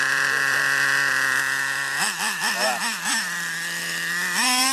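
Brand-new nitro glow engine of a Traxxas Revo RC monster truck idling steadily, then given a quick series of throttle blips about two seconds in, settling, and revving up near the end.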